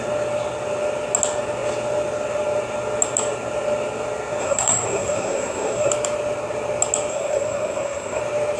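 Computer mouse clicking: five quick double clicks spaced one to two seconds apart, over a steady faint hum.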